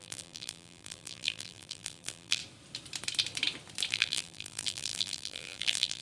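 Mustard seeds popping and spluttering in hot oil in a metal kadai. The sharp crackling pops are sparse at first and come thicker and louder from about three seconds in, throwing seeds up the pan's sides: the oil has reached tempering heat.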